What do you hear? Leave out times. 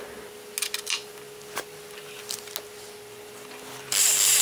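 A drill, its bit run through a stainless-steel pipe guide seated in a hinge's screw hole, boring a centred pilot hole into the wood.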